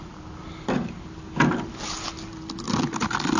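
Opening a small wooden hive by hand: wooden slats knock and the clear plastic foil over the frames crinkles as it is lifted back, with a run of light clicks and rustles near the end. A faint steady hum runs through the middle.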